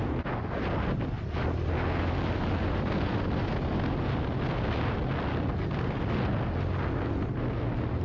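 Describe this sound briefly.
Kawasaki KLX140 pit bike's single-cylinder four-stroke engine running and revving, its pitch rising and falling.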